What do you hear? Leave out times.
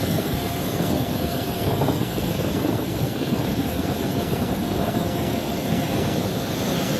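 Steady jet turbine noise from a parked Airbus A330 MRTT: a continuous high whine over a loud, even rush that holds without change in pitch.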